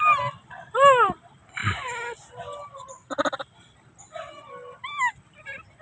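Baby macaque calling: a few short, high coos that rise and fall in pitch, the loudest about half a second in, with a quick rattle of clicks midway.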